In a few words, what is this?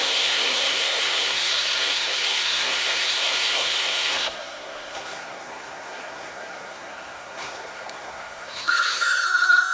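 steam locomotive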